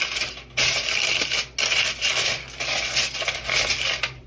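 Aluminium foil crinkling and crackling as it is handled and pulled over a baking pan, with a few brief breaks.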